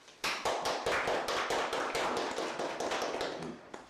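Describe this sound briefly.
A small group of people clapping.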